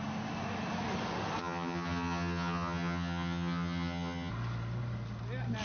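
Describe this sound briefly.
Mitsubishi Challenger 4WD engine held at steady throttle as it climbs a soft sand hill, its note fading as the vehicle pulls away up the track.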